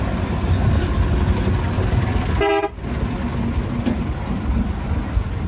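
A vehicle horn gives one short blast about two and a half seconds in, over a steady low rumble of street traffic.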